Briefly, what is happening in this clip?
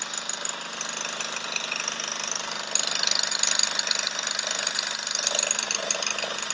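Magimix Cook Expert food processor motor running steadily with the mini bowl, blending egg yolk, mustard and oil into mayonnaise.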